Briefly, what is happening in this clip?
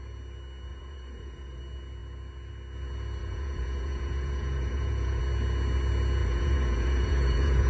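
Vibratory stress relief exciter motor, clamped to a welded steel frame, running with a steady low hum and a faint high whine.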